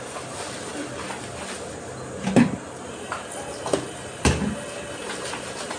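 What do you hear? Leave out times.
Hands scrubbing and rubbing a wet, shampoo-lathered dog's coat, a steady scratchy rubbing.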